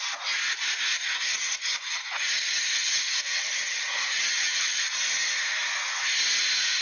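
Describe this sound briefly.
Loud steady hiss.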